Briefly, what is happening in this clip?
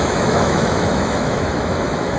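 Ocean surf breaking on shoreline rocks.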